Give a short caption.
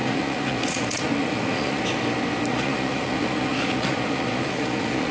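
A table knife spreading chicken salad onto crisp toasted bread, giving a few faint scrapes and clicks over a steady low mechanical hum.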